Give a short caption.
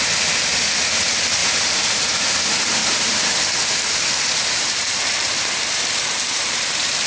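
Heavy rain pouring steadily onto pavement and a flooded street, an even hiss with no breaks.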